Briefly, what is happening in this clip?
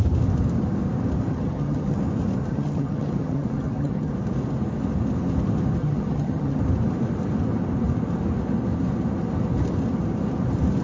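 Steady low rumble of a car travelling at road speed, heard from inside the cabin.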